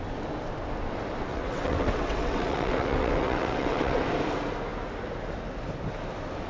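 Longboard wheels rolling over tarmac and then paving slabs, under the steady running of a double-decker bus moving alongside, swelling a little in the middle.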